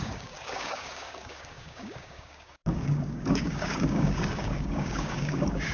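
An even hiss fades and cuts off sharply about two and a half seconds in; then wind rumbles on the microphone while the double-bladed kayak paddle dips and splashes in the sea.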